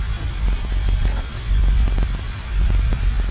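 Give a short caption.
GE C30-EMP diesel-electric locomotives' 12-cylinder engines idling with a deep, steady rumble.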